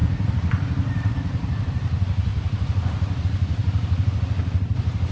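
A small engine running steadily, a low rumble with a fast flutter.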